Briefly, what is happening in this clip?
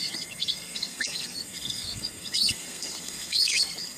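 Wild duck calls.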